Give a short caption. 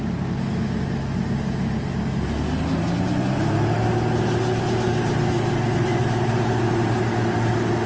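Heavy diesel farm machinery engine running steadily under harvest load.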